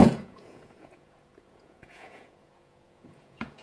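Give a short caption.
Spatula scraping thick cake batter out of a plastic mixing bowl into metal cake tins: scattered soft scrapes and light taps.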